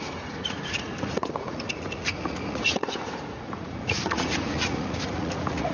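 Tennis rally on a hard court: sharp racket strikes on the ball about every second and a half, with ball bounces between them, over a low crowd murmur.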